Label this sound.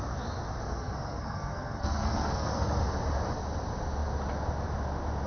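ambient noise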